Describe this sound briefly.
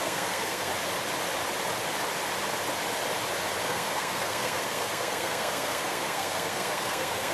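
Water from a small rock cascade on the Erskine River, rushing and churning steadily into the pool below, with no break.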